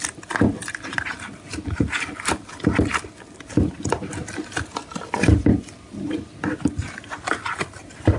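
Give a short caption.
Slime being squished and stretched by hand in a plastic tub, giving irregular sticky pops and crackles.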